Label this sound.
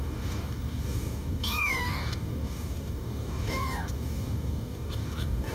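kitten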